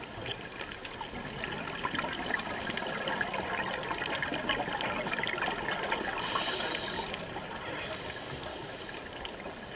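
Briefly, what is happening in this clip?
Underwater sound on a coral reef dive.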